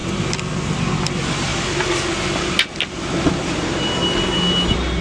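Car door handle and latch being worked as the driver's door is opened: a few sharp clicks and one louder clack about two and a half seconds in, over a steady rushing background. A thin, steady high beep lasts about a second near the end.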